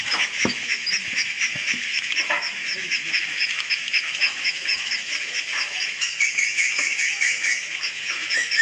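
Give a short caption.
A colony of edible-nest swiftlets twittering in a swiftlet house: a dense, continuous chatter of rapid high chirps, the swiftlet roosting call (suara inap).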